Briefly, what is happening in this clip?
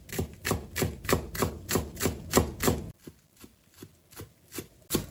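Chinese cleaver chopping scallions on a bamboo cutting board.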